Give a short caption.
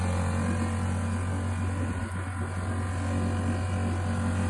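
Honda four-stroke outboard motor running steadily and noisily, its even, buzzing note showing it runs well after a fresh service with new spark plugs and oil.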